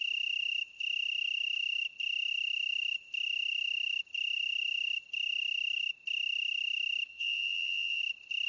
AMB-soir été,grillonRapproché
Close-up recording of a cricket, summer evening, Bourgogne
ambience, cricket, fiel, field-recording, grillon, nature, summer